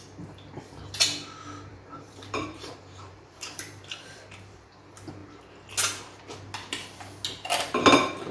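Eating by hand: fingers scooping fufu and okro soup from plates and bowls, with scattered clinks and taps against the dishes and wet mouth sounds of chewing. The loudest clusters come about six and eight seconds in.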